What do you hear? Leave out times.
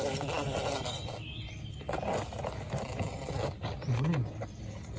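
Large bee buzzing inside a clear plastic tub.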